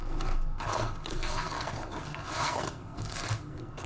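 Cardboard trading-card blaster box being opened by hand and its foil-wrapped packs slid out: a string of short rustles and scrapes.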